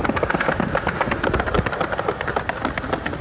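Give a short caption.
Skateboard wheels rolling over rough pavement, a continuous rumble broken by many sharp clacks of the board snapping and landing tricks.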